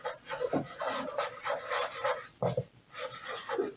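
Pen writing on a sheet of paper pinned to a board: faint, irregular short scratching strokes as a word is written, with one sharper tick a little before three seconds in.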